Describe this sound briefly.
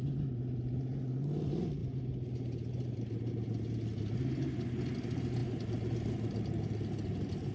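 Supercharged LS V8 engine of a VW Bug sand rail running hard off-road, its revs rising and falling again and again.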